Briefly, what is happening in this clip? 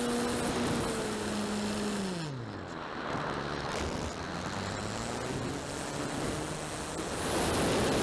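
RC Piper Cub model airplane's motor and propeller running at a steady pitch under heavy wind rush over the microphone.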